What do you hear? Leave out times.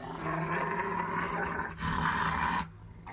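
A Rottweiler vocalising in long, rough growling howls with its head thrown back, in three long stretches with short breaks between them.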